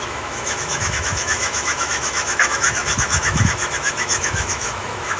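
Fast back-and-forth scrubbing of burnt cookware in a stainless steel sink, about nine strokes a second, starting about half a second in and stopping about four and a half seconds in. A sharp knock and a dull thud come partway through.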